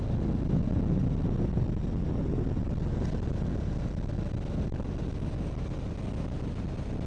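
Motorcycle on the move, recorded on board: a steady low rumble of wind on the microphone mixed with the engine.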